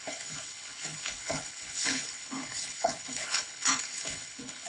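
A spatula stirring and scraping onions and garlic frying in oil in a stainless-steel pan, with a light sizzle underneath. The scraping comes in repeated short strokes, a few a second, with one sharper scrape near four seconds in.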